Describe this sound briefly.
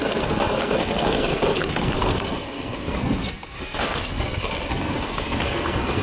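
Wind noise on the camera microphone and tyre noise on dirt as an electric mountain bike rides fast down forest singletrack. Frequent knocks and rattles come from the bike over bumps.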